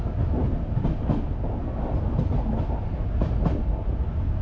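Indian Railways sleeper-class coach running at speed, heard inside at an open barred window: a steady low rumble of the wheels on the rails with several irregular clicks from the track joints.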